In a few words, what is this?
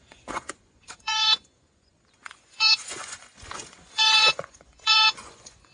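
metal detector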